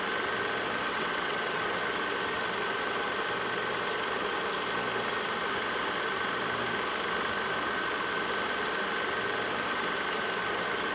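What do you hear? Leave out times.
Film projector running.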